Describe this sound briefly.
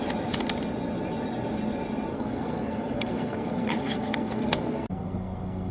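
Toilet refilling just after a flush: a steady rush of water into the bowl and tank with a few faint drips.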